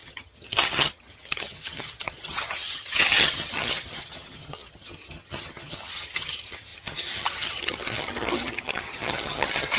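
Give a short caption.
Handling noise as a winter tent's door is fitted: irregular scraping and rustling with scattered sharp clicks, stopping and starting in short spells.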